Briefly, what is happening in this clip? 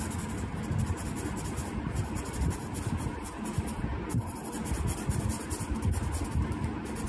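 Felt-tip marker rubbing back and forth over paper as an area is coloured in green, a scratchy rustle that comes in strokes, with scattered light thumps.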